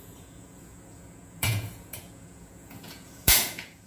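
A stainless steel pot being moved on a gas stove: a dull knock about one and a half seconds in, then a sharp, louder clank with a short ring as it is set down on the burner grate near the end.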